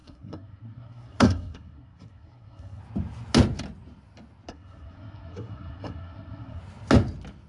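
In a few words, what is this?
hammer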